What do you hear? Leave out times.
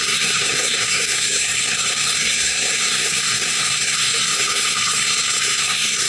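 Small engine of a water-well drilling rig running steadily, with a constant hiss over it.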